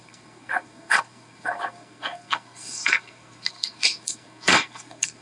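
Sharpie fine point felt-tip pen writing on paper: short, irregular, faint scratchy strokes. A single sharp click about four and a half seconds in.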